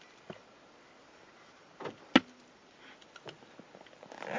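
A hunter handling gear and moving in dry brush: small ticks and rustles, one sharp snap-like click about halfway through, and a brief burst of rustling near the end.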